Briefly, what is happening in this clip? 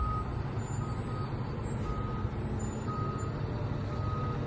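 2020 Spartan Gladiator/SVI heavy rescue fire truck backing up.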